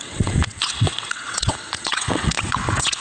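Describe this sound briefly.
Chocolate Labrador retriever chewing raw meat: irregular sharp clicks and short wet smacks of its jaws and tongue.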